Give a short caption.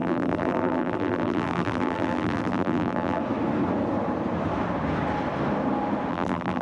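Twin-engine jet airliner climbing out after takeoff: loud, steady jet engine noise with faint, slowly shifting whining tones.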